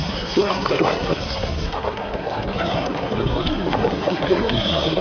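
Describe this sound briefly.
River current rushing and lapping close to a strap-on GoPro held near the water's surface.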